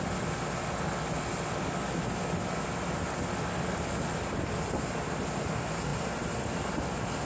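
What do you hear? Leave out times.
Boat's outboard motor running steadily under way, with wind buffeting the microphone.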